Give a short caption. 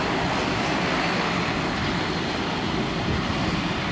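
De Havilland Canada Dash 8 Q400's two Pratt & Whitney PW150A turboprops running as the aircraft taxis, six-bladed propellers turning.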